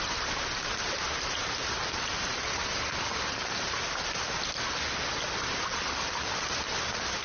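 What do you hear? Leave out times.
Rain falling steadily on earthenware onggi crocks and their lids, a dense patter with many separate drops ticking on the pottery.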